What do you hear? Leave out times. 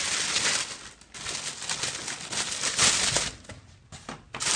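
Thin plastic shopping bag rustling and crinkling as a cardboard kettle box is worked out of it by hand, in stretches broken by short pauses.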